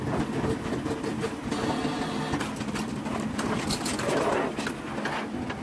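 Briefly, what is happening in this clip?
A motor or engine running steadily, with a few short louder bursts on top.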